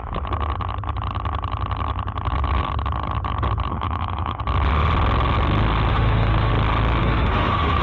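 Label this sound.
ATV engine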